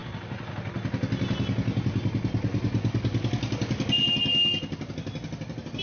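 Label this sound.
traffic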